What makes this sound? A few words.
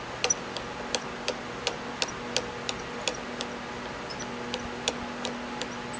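lathe handwheel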